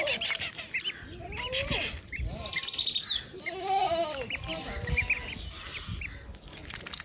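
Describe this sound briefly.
Ducklings peeping repeatedly in short, high notes while they dabble for food in a shallow puddle.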